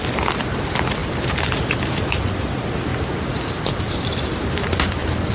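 Hands squeezing and crumbling chunks of reformed gym chalk mixed with cornstarch, giving a run of irregular crisp crunches and crackles as the lumps break into powder.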